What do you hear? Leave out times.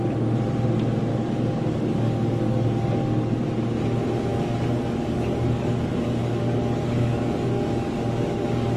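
Claas Jaguar 860 forage harvester working under load while chopping standing maize, heard from inside the cab: a steady, loud machine drone with several steady hum tones.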